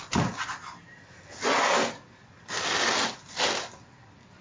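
A knife cutting through the crisp crust of a home-baked pizza on a wooden board. There is a short knock near the start, then three rasping crunches as the blade saws through. The crunch shows that the crust is baked crisp.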